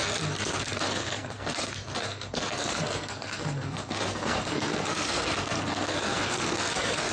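Crinkling and rustling of a folded suit and its packaging being handled and unwrapped, full of small clicks, dying away near the end.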